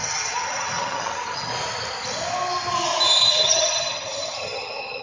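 A basketball being dribbled on a hardwood gym floor, echoing in the large hall, with voices in the background. Short high squeaks stand out about two and a half to three and a half seconds in, the loudest moment.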